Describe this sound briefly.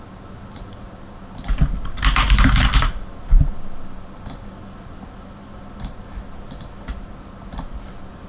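Computer mouse and keyboard clicks: scattered light clicks and keystrokes while selecting and linking text in an editor.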